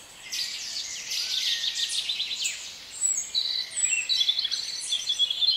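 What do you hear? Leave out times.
Several woodland birds singing and calling over one another: a continuous mix of high chirps and rapid trills.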